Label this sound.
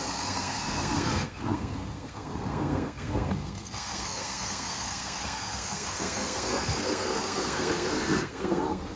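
carpet cleaner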